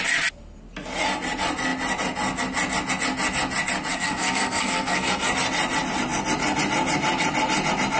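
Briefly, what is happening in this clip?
Hand file scraping over the curved 5160 steel blade of a karambit in quick repeated strokes.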